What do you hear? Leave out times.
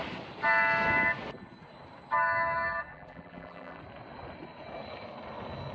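City bus passing close.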